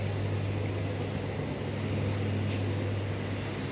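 A vehicle engine running with a steady low hum, over a constant wash of road and wind noise.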